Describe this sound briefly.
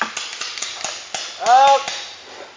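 Paintball markers firing.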